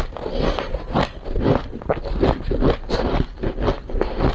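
Close-miked chewing of a mouthful of powdery freezer frost: rapid, irregular crunching, several crunches a second.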